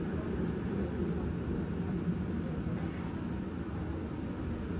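Yongin EverLine light-rail car (a Bombardier ART driven by a linear induction motor) running along its track, heard from inside the car as a steady low rumble of wheels and running gear.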